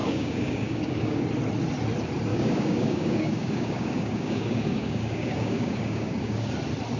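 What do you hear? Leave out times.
Steady riverside ambience: a continuous low rumble of wind buffeting the microphone mixed with the drone of river boat traffic.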